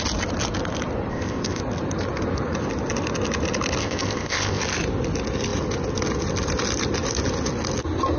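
Plastic seasoning sachet for cup noodles crinkling in the hands, torn open about halfway through, then its dry flakes shaken into the paper cup, with a steady low rushing underneath.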